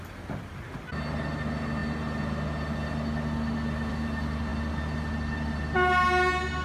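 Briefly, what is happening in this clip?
Busy street traffic with a couple of short car-horn toots.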